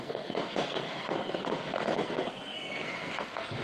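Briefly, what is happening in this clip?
Fireworks and firecrackers going off all around in a continuous run of sharp bangs and pops, some much louder than others.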